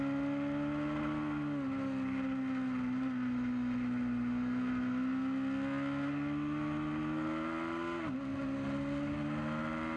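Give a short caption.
Honda CB500 motorcycle engine at racing speed on track: the revs climb and drop sharply at each gear change several times.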